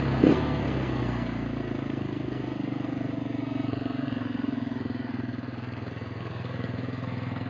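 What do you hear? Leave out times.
2006 Superbyke RFX50 50cc motorbike engine idling steadily.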